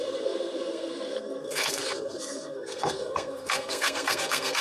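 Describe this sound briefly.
Kitchen knife cutting green onions on a wooden cutting board: a few scattered cuts.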